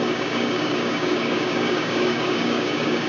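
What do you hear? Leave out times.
Atlas metal lathe running steadily in reverse, turning a steel spindle while hand-held abrasive is pressed against it to polish it.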